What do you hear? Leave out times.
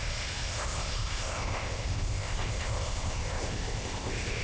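Two 1949 Japanese-built Pacific steam locomotives hauling a passenger train slowly past the platform: a steady rumble of running gear and steam that grows louder as the engines pass and eases slightly as they move away. A steady high-pitched whine runs throughout.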